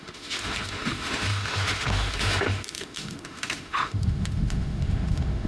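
Handling noises from a camp meal being served: scattered light clicks and knocks with some rustling, and a sharper knock about one and a half seconds in.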